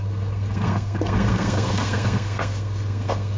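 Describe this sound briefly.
A few light clicks and taps as a printed circuit board is handled and turned over on a wooden tabletop, over a steady low hum.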